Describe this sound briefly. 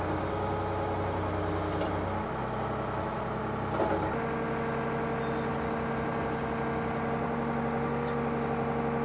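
Old backhoe's engine running steadily under load.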